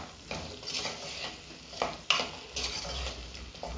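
Wooden spatula stirring and scraping potato, shallot and onion pieces around a pot as they sauté in hot coconut oil, in a series of short strokes over a light frying sizzle.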